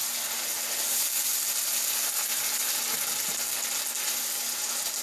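Okra and tomatoes sizzling steadily in a skillet over high heat: an even, bubbling hiss.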